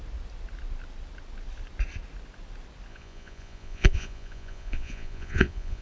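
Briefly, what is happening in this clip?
Brindle pit bull gnawing a chew bone: faint scraping ticks.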